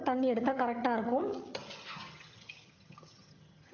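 A woman's voice, then from about halfway through a steel ladle stirring thin chicken gravy in a large stainless-steel pot, with a faint clink against the pot, fading away.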